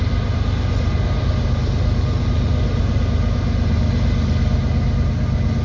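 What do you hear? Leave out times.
Diesel freight locomotive approaching a road crossing, its engines rumbling and its air horn blowing for the crossing.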